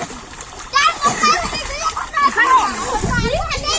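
Children shouting and calling out in high voices from about a second in, with water splashing as boys play in a pond.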